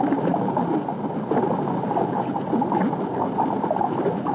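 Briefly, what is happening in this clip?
Steady, muffled underwater water ambience.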